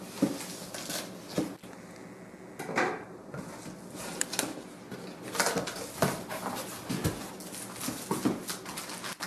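A cardboard box being opened by hand: flaps pulled open and cardboard scraping and rustling in a run of short, irregular scrapes and knocks.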